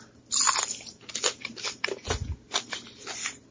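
A bite into a crispy battered fish fillet about half a second in, followed by repeated crunching as the crisp batter coating is chewed, about two to three crunches a second.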